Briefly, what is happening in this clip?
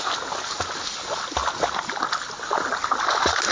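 A person pushing through dense reeds at the edge of shallow water: reed stems crackling and rustling as they brush past, with sloshing steps in the water.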